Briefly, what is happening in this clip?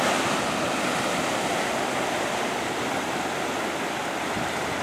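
Ocean surf washing on the shore, with wind buffeting the microphone.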